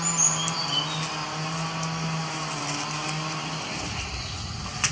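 A motor engine running at a steady pitch, stopping about four seconds in. Faint bird chirps sound near the start.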